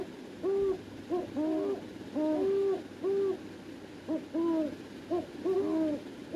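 Owl hooting: a series of short hoots, each rising and falling slightly in pitch, repeated every half second or so in loose groups of two or three.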